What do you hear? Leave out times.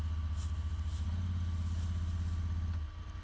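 Side-by-side UTV engine idling and running low and steady as the machine crawls down a rock drop in a creek bed.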